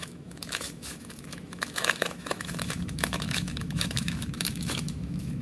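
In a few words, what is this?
foil wrapper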